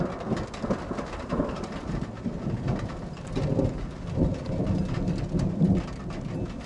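Rain falling, with many sharp drop taps, under rolling thunder that rumbles loudest at the start, eases, swells again about three and a half to five and a half seconds in, and dies away near the end.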